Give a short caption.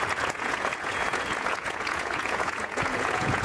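Large theatre audience applauding steadily, a dense, even clatter of many hands clapping.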